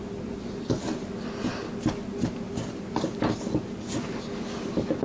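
Wooden spoon stirring sticky bread dough in a stainless steel mixing bowl, with irregular knocks and scrapes of the spoon against the bowl; two knocks, about halfway through and near the end, are louder than the rest.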